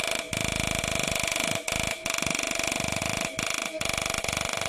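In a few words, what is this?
dot peen marker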